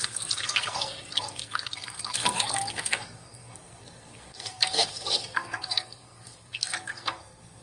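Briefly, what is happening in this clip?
Coconut milk splashing and trickling into a steel bowl as grated coconut is squeezed by hand and the milk is strained through a wire-mesh sieve, in uneven wet bursts.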